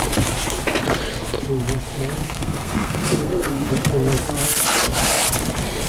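Cardboard LP record sleeves sliding and scraping against each other as they are flipped through in a bin, loudest at the start and again about five seconds in, with a few light knocks. Quieter talking in the background between the flips.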